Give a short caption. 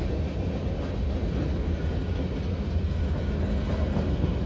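Freight cars of a mixed freight train rolling past close by: a steady rumble of steel wheels on the rails, with clickety-clack over the rail joints.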